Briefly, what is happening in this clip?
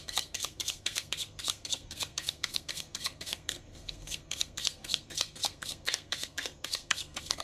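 A deck of oracle cards being shuffled by hand.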